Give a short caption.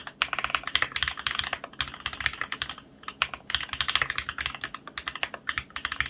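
Typing on a Linworks mechanical keyboard with a translucent polycarbonate case and lubed Everglide Red V2 linear switches.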